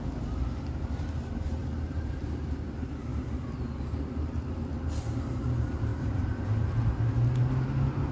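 Low engine rumble of a motor vehicle, with a steady low hum that grows louder in the last few seconds and a brief hiss about halfway through.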